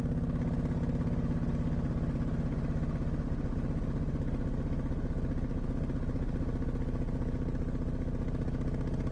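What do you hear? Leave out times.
Motorcycle engine running on a ride.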